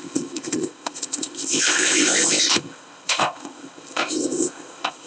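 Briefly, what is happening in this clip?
Paracord rubbing and scraping as hands tie and pull tight cobra knots on a dog collar.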